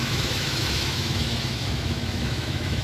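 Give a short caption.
City traffic ambience on wet streets at night.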